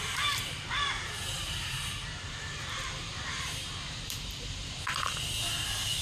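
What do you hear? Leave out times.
Lumps of wood charcoal clinking and knocking against each other and the plastic basket as they are picked out by hand, a scattered handful of sharp, briefly ringing clicks.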